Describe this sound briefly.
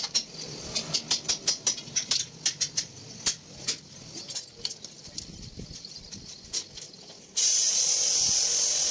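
Steel leaf-spring leaves clicking and clinking in quick succession as they are handled and stacked.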